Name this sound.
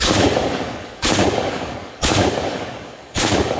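shotgun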